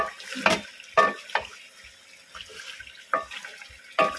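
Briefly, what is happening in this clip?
Black ladle scraping and knocking against an aluminium cooking pot while chicken curry is stirred, several irregular knocks, some leaving the pot ringing briefly. Underneath, a steady sizzle of the curry frying.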